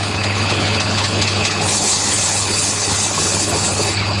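Electric motor of a cobbler's shoe finishing machine running with a steady hum, with the hiss of a shoe being buffed against its spinning wheels. The hiss grows stronger about two seconds in and dips briefly near the end.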